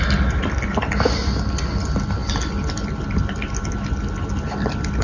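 Mame shiba puppy eating kibble softened in hot water from a plastic bowl: scattered small wet clicks and smacks from its mouth in the soggy food.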